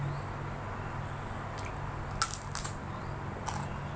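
Eating by hand from a plate: a few sharp clicks and crackles from chewing and fingers working the food on the plate, bunched about halfway through and again near the end.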